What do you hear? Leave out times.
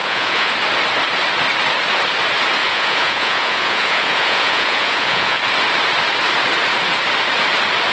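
Hailstorm.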